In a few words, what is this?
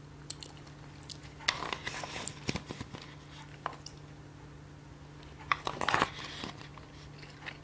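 chewing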